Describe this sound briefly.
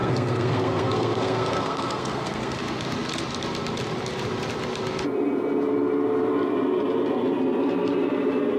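DCC sound-decoder diesel locomotive sounds played through an OO gauge model's small speaker.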